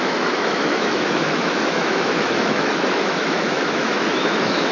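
Mountain stream rushing steadily, running with plenty of water.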